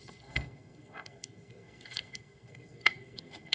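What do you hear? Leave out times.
Irregular sharp clicks and light plastic knocks as a LiPo battery's XT60 connectors and black plastic battery case are handled and fitted together by hand.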